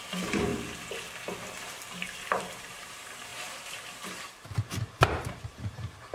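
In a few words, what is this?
frying food, knife chopping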